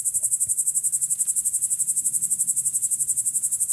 Summer night ambience near Moscow
Summer night near country house in Russia. Cicadas, planes overhead. July 2012
ZOOM H2n MS mode. Sorry I didn't cut the handling noise.
nature, cicadas, suburbs, ambience, summer, moscow, russia, night, insects, field-recording, plane